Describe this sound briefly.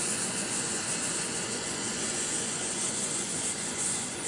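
Gas torch flames, a hand blowtorch and a gas welding torch, burning with a steady loud hiss as they heat a crankshaft to red heat, with a filler rod ready for brazing.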